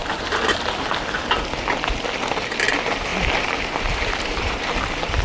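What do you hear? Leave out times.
Steady rushing noise with scattered short clicks and rattles, typical of a bike rolling over a rough road, heard through the camera's microphone.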